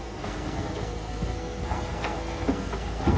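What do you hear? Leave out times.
Wheeled excavator's engine running steadily while the bucket digs into soil and gravel.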